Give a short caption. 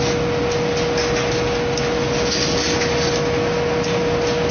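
Computer clicking: scattered single clicks.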